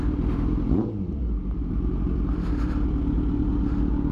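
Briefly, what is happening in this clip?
Kawasaki Z900 inline-four motorcycle engine with an aftermarket racefit exhaust running at steady revs.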